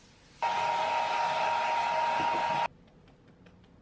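Hair dryer blowing with a steady whine. It cuts in abruptly about half a second in and stops abruptly after about two seconds.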